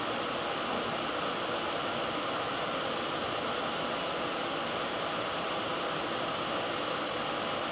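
Steady, even background hiss of the recording, with no other sound.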